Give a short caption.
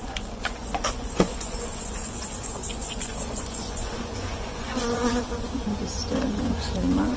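Honeybees around an open hive.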